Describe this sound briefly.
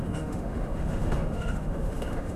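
Scania coach's diesel engine and road noise heard inside the cab, a steady drone as the coach descends a steep grade in third gear on engine braking, revs held in the tachometer's blue band.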